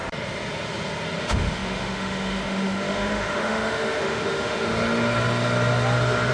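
Road traffic engine noise: a vehicle engine running on the street below over a steady background hiss, its hum growing louder in the second half. One sharp knock about a second in.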